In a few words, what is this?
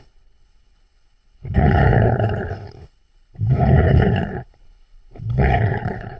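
large animal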